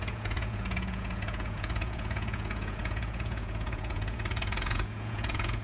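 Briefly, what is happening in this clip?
Tractor diesel engine running steadily close by, a low even rumble.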